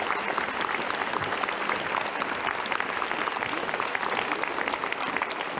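Concert audience applauding steadily, a dense patter of many hands clapping, as a singer takes the stage.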